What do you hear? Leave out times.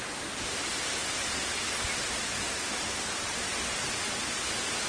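A 69-foot waterfall plunging off a cliff into its pool.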